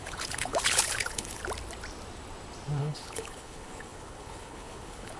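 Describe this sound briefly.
Small hooked rainbow trout splashing at the surface of shallow, rocky stream water.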